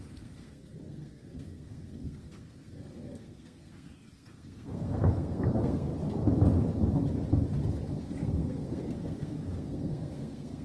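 Thunder: a low, distant rumble, then a much louder roll that breaks in about four and a half seconds in and rumbles on, slowly dying away.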